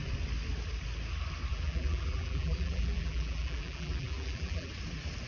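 Steady outdoor background noise: a low, uneven rumble with a hiss above it and no distinct event.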